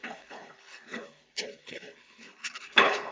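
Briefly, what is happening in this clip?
A BMW 540i's cut-free stock rear muffler rubbing, scraping and knocking as it is worked loose from its brackets and lowered on a jack stand.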